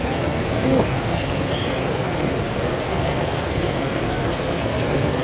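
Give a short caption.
Steady rushing of a fast, muddy river running over rocks.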